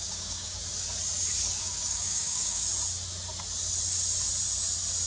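Insects buzzing in a steady high-pitched drone that grows louder about four seconds in, over a low steady hum.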